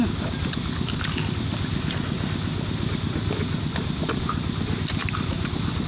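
Eating sounds: people chewing fried pork ribs, with scattered sharp lip smacks and crunches, the loudest about four and a half seconds in, over a steady low background noise.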